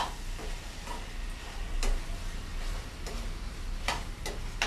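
Metal spoon stirring and scraping potatoes, peas, carrots and tomatoes around a steel kadhai, about eight strokes, over a low sizzle from the pan.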